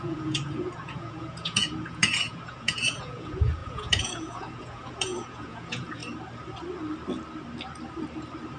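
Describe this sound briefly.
Metal spoon and fork scraping and clinking against a ceramic plate while scooping up rice, in short, irregular strokes with quieter pauses between.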